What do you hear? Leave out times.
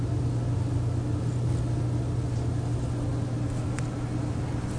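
A steady low machine hum, with a few faint high ticks scattered over it.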